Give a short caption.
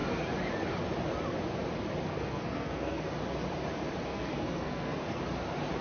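Ocean surf breaking on a beach: a steady, unbroken rush of waves.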